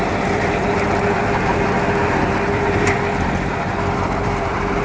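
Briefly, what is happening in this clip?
John Deere 5202 tractor running steadily under load while driving a Shaktiman super seeder, whose rotor churns the soil: a dense, constant mechanical din with a steady hum.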